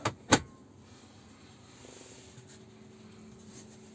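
Tesla Model Y glovebox lid pushed shut: two sharp plastic clacks in quick succession, the second louder as it latches. A faint steady hum follows.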